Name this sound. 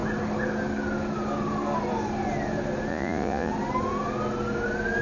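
siren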